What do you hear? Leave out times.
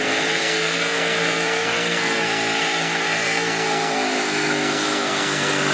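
Super modified pulling tractor's multiple supercharged engines at full throttle under load, pulling a weight sled.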